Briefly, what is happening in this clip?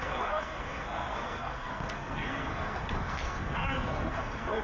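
Players' voices calling and talking across an outdoor softball field, with a low rumble of wind on the microphone.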